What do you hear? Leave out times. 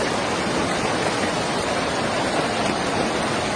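Fast-flowing muddy floodwater rushing along a street in a strong current: a steady, unbroken noise of water.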